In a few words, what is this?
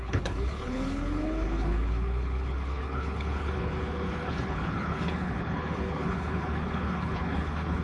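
backhoe engine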